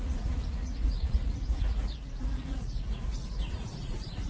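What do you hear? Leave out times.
Small birds chirping and twittering over and over, over a steady low outdoor rumble.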